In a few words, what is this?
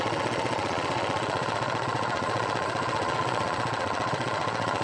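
petrol engine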